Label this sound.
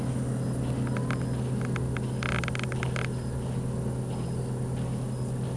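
engine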